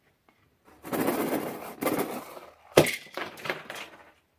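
Small plastic beads pouring out of a balloon onto slime in a glass bowl, with a sharp crack about two and a half seconds in, then more pouring and a few small clicks near the end.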